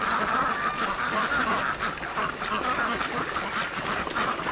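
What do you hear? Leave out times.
Flock of domestic ducks, mostly Pekins, quacking in a busy, overlapping chatter.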